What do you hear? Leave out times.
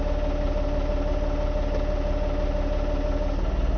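John Deere tractor's diesel engine running steadily at low revs.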